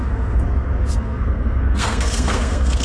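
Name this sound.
fish feed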